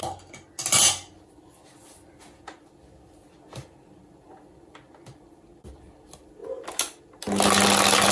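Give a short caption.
Scattered knocks and clinks as a countertop blender's jar is handled and filled.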